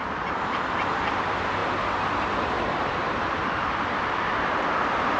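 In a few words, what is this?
road traffic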